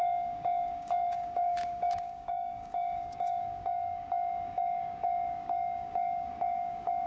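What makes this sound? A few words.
crossing bell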